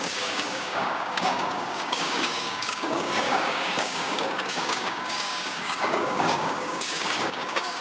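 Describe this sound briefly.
Forge shop noise from an induction bar-heating and forging line: continuous metallic clatter and knocking with hiss, over a steady high whine.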